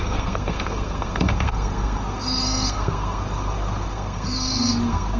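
Smartwatch countdown timer going off at time-up: two short, faint buzzing alerts about two seconds apart, with a few light clicks shortly before the first.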